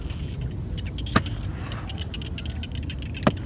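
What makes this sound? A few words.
hoe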